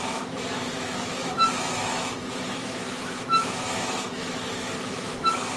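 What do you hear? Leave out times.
Wide-format inkjet printer printing on dye-sublimation transfer paper.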